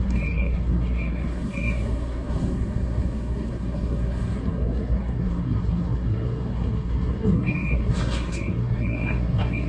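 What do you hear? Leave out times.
Forklift engine running.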